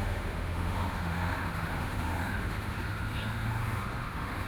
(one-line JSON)
{"title": "Taoyuan - Mother and child", "date": "2013-08-12 13:05:00", "description": "In the library next to the sidewalk, Sony PCM D50 + Soundman OKM II", "latitude": "24.99", "longitude": "121.31", "altitude": "104", "timezone": "Asia/Taipei"}